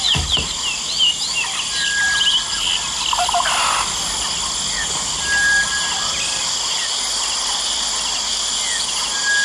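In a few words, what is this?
insects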